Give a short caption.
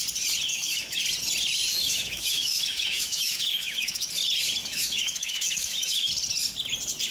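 A large flock of budgerigars chattering and chirping continuously in a dense, high-pitched twitter, with wings fluttering now and then as birds flit about.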